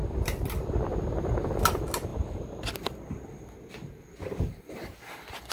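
Casablanca Delta II ceiling fan running: a low rumble of moving air that fades over the few seconds, broken by several sharp clicks and knocks.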